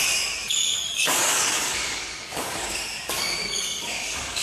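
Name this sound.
badminton racket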